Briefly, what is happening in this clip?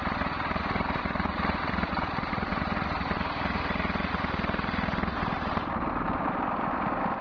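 Stationary single-cylinder diesel engine running steadily as it drives a large circular sawmill blade ripping coconut-palm logs.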